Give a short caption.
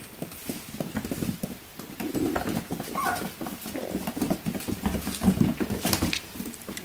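Puppies scuffling in play on a wooden floor, with many quick clicks and pattering of paws and claws.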